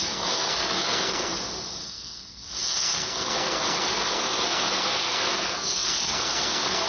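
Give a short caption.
A 13-shot fountain firework (Katsuragi Enka '13-shot flame cannon') burning with a loud, continuous hiss of spraying sparks.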